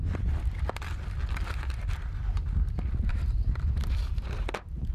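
Wood fire crackling, with scattered sharp pops over a steady low rumble.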